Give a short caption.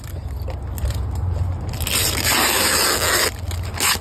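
Clear protective plastic film being peeled off a new Power-Pole shallow-water anchor: a steady run of crackles and sharp snaps.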